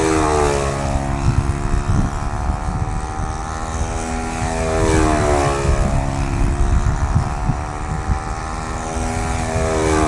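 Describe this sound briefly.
Saito .56 four-stroke glow engine running steadily on a control-line stunt model, turning a three-blade propeller.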